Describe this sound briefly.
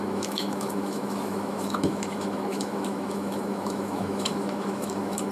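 Eating at the table: a metal fork clicking and scraping on a glass plate, with soft chewing of noodles, as scattered sharp clicks.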